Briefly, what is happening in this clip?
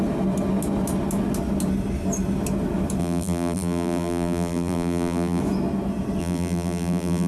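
Light metallic clinks and taps of steel tools and hot round steel bar being handled and worked on a steel block and bending jig.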